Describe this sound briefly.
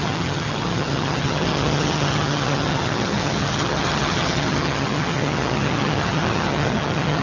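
Ocean surf washing onto the beach, a steady, even rush of noise with slow gentle swells.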